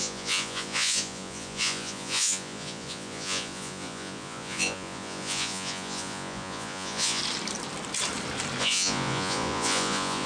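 Grated raw potato being squeezed by hand to press its water out: a series of short, irregular wet squishes and crunches, fairly soft.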